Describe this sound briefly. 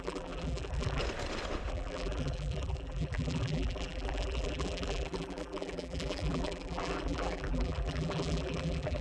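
Wind buffeting the bike-mounted camera's microphone and mountain-bike tyres rumbling over a dirt and gravel trail at speed, with scattered knocks and rattles from the bike.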